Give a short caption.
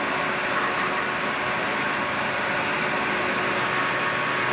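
Steady mechanical drone with an even hiss over it: a fire truck's engine running on the fireground. It holds the same level throughout, with faint steady hums underneath.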